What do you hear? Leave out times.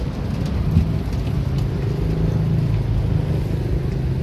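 Steady hiss of skewered meat sizzling over a charcoal grill, with an engine running steadily close by.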